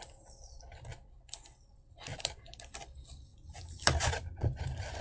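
Small plastic Nendoroid figure parts clicking and tapping as they are handled and fitted together, with a busier run of clicks from about four seconds in.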